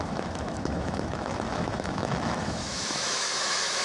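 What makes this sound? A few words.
rain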